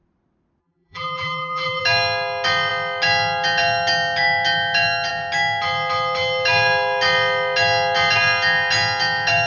Carillon de l'abbatiale de St-Amand-les-Eaux - Carillon-St-Amand-les-Eaux - Ritournelles
4 ritournelles (quart-d'heure, demi-heure, trois-quart-d'heure et heure) interprétées par Charles Dairay, Maître carillonneur sur le carillon de la tour abbatiale de St-Amand-les-Eaux.
France métropolitaine, France, 5 May 2021